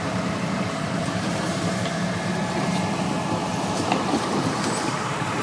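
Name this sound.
jeep engine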